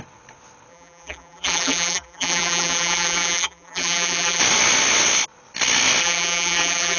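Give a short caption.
Gouge cutting into the inside of a spinning sycamore glue-up bowl on a wood lathe, hollowing it out: a loud continuous hiss of shavings peeling off the wood.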